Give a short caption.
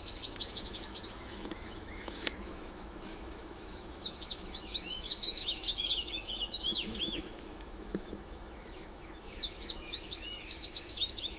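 Small songbird singing outdoors.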